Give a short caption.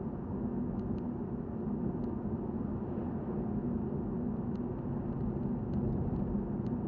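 Steady road and engine noise of a car driving at cruising speed, heard from inside the cabin, with a few faint scattered ticks.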